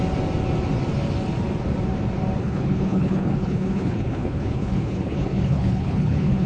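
Steady hum of a building's air-conditioning or ventilation system, with a low held tone.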